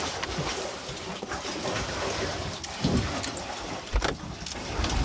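Steady wind and sea noise aboard a boat at sea, with gusts of wind rumbling on the microphone and a few light knocks.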